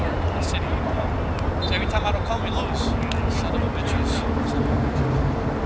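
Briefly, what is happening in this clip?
Outdoor ambience on a soccer pitch: faint voices of players calling to one another over a steady low rumble, with scattered short sharp clicks.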